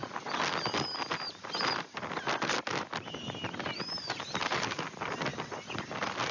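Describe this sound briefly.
Wind rushing and buffeting over a phone's microphone on a fast-spinning fairground ride, loud and gusting, with several short high-pitched squeals over it.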